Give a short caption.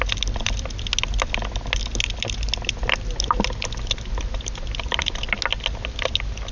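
Underwater sound through a camera's waterproof housing: scattered sharp clicks and knocks throughout.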